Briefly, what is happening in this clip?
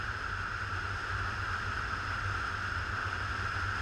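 Motorcycle cruising at steady speed: wind rushing over the bike-mounted camera's microphone, a low rumble with the engine's drone running underneath.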